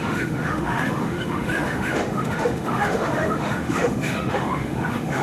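Several dogs barking and yapping at once in quick, overlapping, irregular calls.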